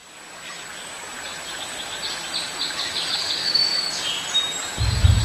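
Small songbirds chirping, fading in from silence, with a quick series of repeated high chirps in the middle. A low rumble comes in about four and a half seconds in.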